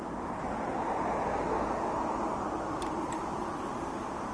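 Road traffic noise that swells about a second in as a vehicle goes by, then eases. Two faint sharp ticks come about three seconds in.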